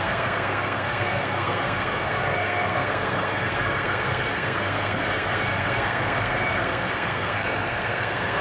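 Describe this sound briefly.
Dyson vacuum cleaner running with its pet grooming brush attachment, a steady rush of suction air with a faint high whine, as it brushes and sucks at a cat's fur.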